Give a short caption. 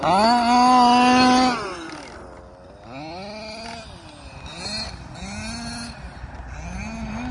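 HPI Baja 1/5-scale RC truck's two-stroke gasoline engine revving up and falling back over and over as the truck is driven hard.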